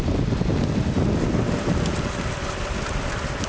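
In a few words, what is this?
electric bike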